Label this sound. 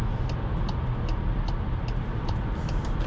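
car interior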